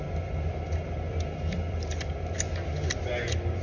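Pass-through RJ45 crimp tool being squeezed down on a Cat6 plug: a run of short, sharp clicks from about one and a half seconds in as the tool closes, crimping the plug and shearing off the wire ends that stick out through its front. A steady low hum runs underneath.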